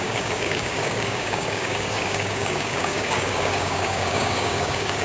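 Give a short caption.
Light rain heard faintly as an even, steady patter.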